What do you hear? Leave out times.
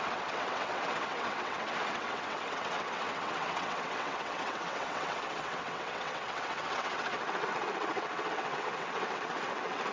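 Automatic car wash heard from inside the car: a steady rushing and drumming of water spray and wash machinery on the car's body and windshield.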